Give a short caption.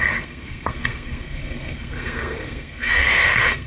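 Wooden spoon and wooden fork working a chewy bakso aci apart in a bowl of spicy broth: soft scraping and stirring in the liquid.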